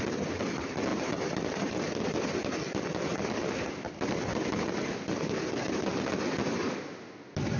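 Aerial fireworks display in a dense, continuous barrage of shell bursts and crackling. It dips briefly near the end, then comes back abruptly.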